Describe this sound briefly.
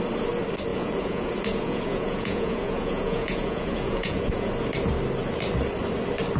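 A kitchen knife cutting a log of dough into small pieces on an aluminium plate, the blade tapping the metal with each cut.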